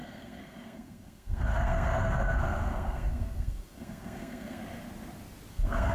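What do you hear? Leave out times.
A man breathing slowly and deeply while holding a balance pose.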